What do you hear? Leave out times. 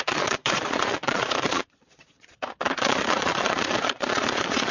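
Abrasive tool working a welded steel seam on a truck door bottom.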